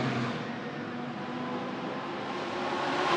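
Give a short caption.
GT race cars running at speed, their engines revving.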